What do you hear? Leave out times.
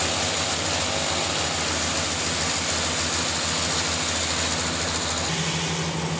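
Sawmill machinery running steadily.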